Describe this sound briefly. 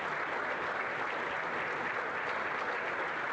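A large audience applauding steadily and at length, a standing ovation for an award recipient.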